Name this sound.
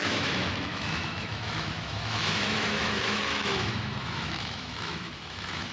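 monster truck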